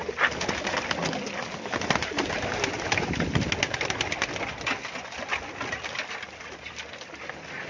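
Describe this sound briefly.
A crowded flock of domestic pigeons feeding: cooing, with wings flapping and many small clicks and scuffles of pecking and feet on the straw floor.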